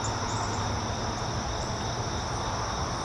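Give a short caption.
A chorus of crickets and other insects trilling without a break, with a row of short chirps repeating higher up. A steady low rumble runs underneath.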